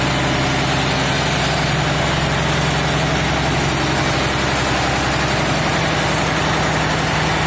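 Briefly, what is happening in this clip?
Large industrial diesel engine idling steadily.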